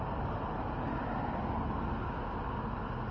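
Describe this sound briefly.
Street traffic with a motor vehicle engine running close by.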